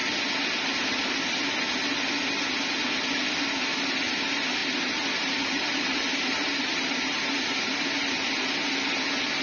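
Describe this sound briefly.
Large vertical sawmill band saw and its log carriage running steadily, with a constant machine drone throughout.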